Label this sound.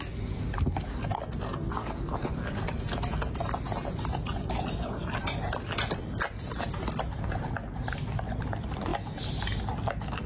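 dog chewing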